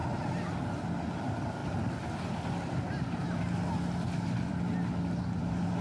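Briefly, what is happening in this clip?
Jet ski engine running steadily, pumping water up the hose to a flyboard.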